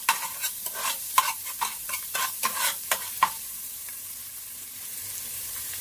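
A long metal spoon clinking and scraping against a stainless-steel pot while minced garlic is stirred in frying oil, over a faint sizzle. The clinks stop about three and a half seconds in, leaving only the faint sizzle.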